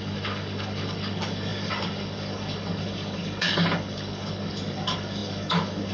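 Low steady hum and faint water movement of a sumped aquarium's pump and filtration running, with a few sharp clicks, the loudest about three seconds in and another near the end.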